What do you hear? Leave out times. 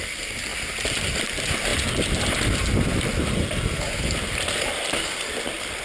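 Mountain bike riding fast down a dirt forest singletrack: tyres rumbling over dirt and roots, the bike rattling with scattered knocks, and wind buffeting the microphone.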